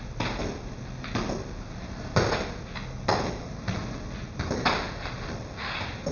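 Freestyle footbag play: soft thuds of the footbag on the sneakers, with sneakers stepping and scuffing on a hard floor, irregular, about once a second.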